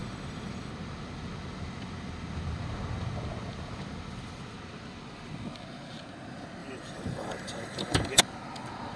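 Car cabin noise while driving: a steady low rumble of road and engine that eases off about halfway. Near the end come a few knocks and one sharp click, the loudest sound, from the camera being handled.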